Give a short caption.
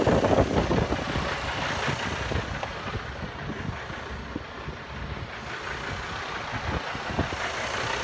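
Heavy diesel truck engine idling steadily, with a few dull knocks along the way.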